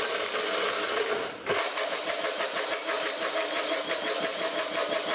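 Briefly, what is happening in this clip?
Electric blade spice grinder running on a load of whole bird seed (sunflower seeds, corn, peanuts), grinding it to powder: a steady motor whine with a fast rattle of seed against the blade.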